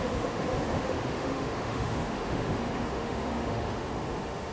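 N700S Shinkansen train pulling out of the station past the platform: a steady rushing rumble of the cars rolling by, growing slightly quieter toward the end as the last car passes.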